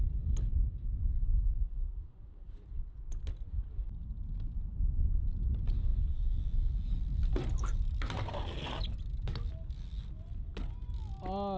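BMX bike rolling on a concrete skatepark, with a steady low rumble, the rear hub ratcheting, and scattered sharp clicks and knocks. A louder burst of noise comes about eight seconds in.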